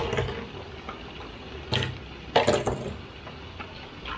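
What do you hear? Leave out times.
Irregular plastic clicks and clacks as small clear plastic cases are snapped open and shut and plastic fidget spinners are handled and set down on a wooden table.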